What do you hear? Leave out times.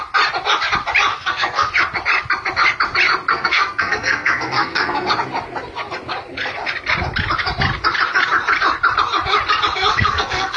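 Caged chukar partridges calling back and forth in a calling duel, a fast, dense run of repeated chuck notes.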